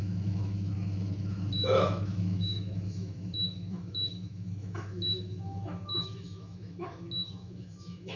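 Pot of wild greens boiling under a glass lid on a glass-top electric hob: a steady low hum, with a brief louder sound about two seconds in. A short high pip repeats roughly once a second through the middle.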